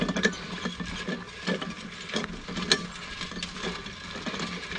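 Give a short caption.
Landzie peat moss spreader, a mesh drum full of peat moss, being pushed and rolling over bare soil, with a steady run of irregular clicking and rattling as the drum turns.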